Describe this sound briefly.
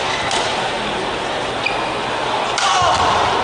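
Badminton rally in an indoor arena: a shuttlecock struck by rackets with several sharp, widely spaced hits over a steady murmur of the crowd.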